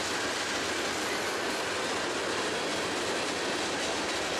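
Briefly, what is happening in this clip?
Freight train of loaded tank cars and boxcars rolling past, steel wheels clattering over rail joints in a steady stream of clicks.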